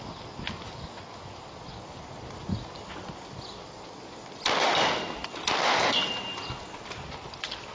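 Two shotgun shots about a second apart, each loud and sharp with a trailing echo.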